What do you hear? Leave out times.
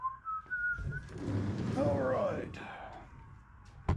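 Mower lift table being lowered.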